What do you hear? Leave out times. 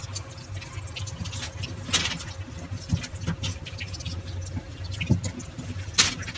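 Scattered small clicks, taps and crinkles of kitchen handling: a glass spice jar, a metal spoon and crumpled aluminium foil being worked while a lamb shank is seasoned. A steady low hum runs underneath.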